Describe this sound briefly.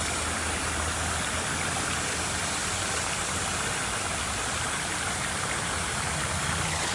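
Traffic on a highway overpass droning over the running water of a shallow creek.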